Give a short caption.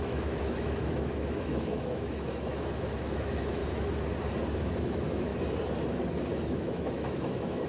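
Freight train of covered hopper cars rolling steadily past: a continuous rumble and rattle of steel wheels on rail.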